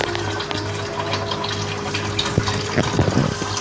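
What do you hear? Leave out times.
Water running and splashing steadily into a goldfish tank, with a steady low hum underneath.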